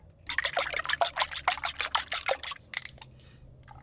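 Egg batter being stirred fast with a spoon in a plastic mixing bowl: a rapid clatter of small clicks starting about half a second in and stopping near the three-second mark. Milk is then poured into the bowl, much quieter.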